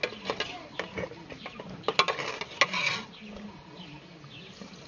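A quick run of clicks and knocks with some scraping, from objects being handled by hand, over the first three seconds or so, then quiet background.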